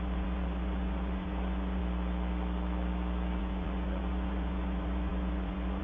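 Steady electrical mains hum with an even hiss underneath, picked up by a home security camera's microphone; nothing else stands out.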